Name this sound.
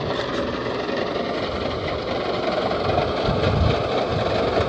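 tractor engine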